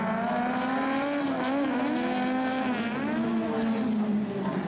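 Engines of several jokkis folk-race cars revving hard together as the pack races on a gravel track. Their overlapping pitches rise and fall as the drivers accelerate, lift and change gear.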